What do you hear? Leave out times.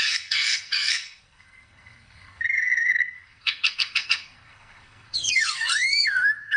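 A man imitating bird calls by blowing on a leaf held between his lips: a run of loud, warbling whistled phrases, fast trills and chirps.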